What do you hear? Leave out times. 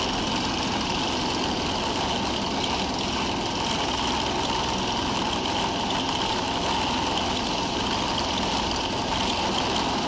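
SnowDog tracked snow machine's small engine running steadily while the machine travels along a snow-packed road.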